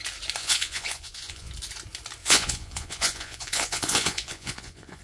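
Foil wrapper of a Pokémon Scarlet & Violet booster pack crinkling and tearing as it is ripped open by hand, loudest about two seconds in.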